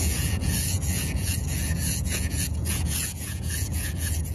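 Handheld ice scraper scraping frost off a car windshield in quick back-and-forth strokes, several a second, each a rough, gritty rasp.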